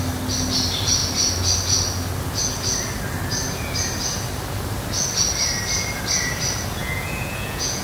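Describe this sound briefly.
Crickets chirping: groups of rapid high-pitched pulses repeated in bursts with short pauses between them, and faint short bird calls underneath.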